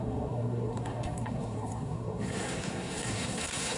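A man biting into and chewing a crispy fried chicken tender wrap with pickles in a soft tortilla: faint wet chewing with a few small clicks, a little louder near the end.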